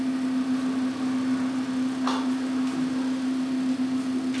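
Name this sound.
food handling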